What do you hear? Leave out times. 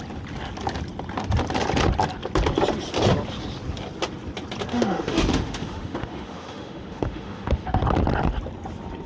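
A crab and lobster pot, a steel frame wrapped in rope with netting, being hauled up over the side of a small boat.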